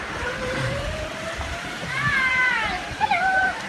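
A child's high-pitched cries, heard at a distance: a couple of short sliding calls in the second half, after a thin tone that rises slowly through the first second and a half.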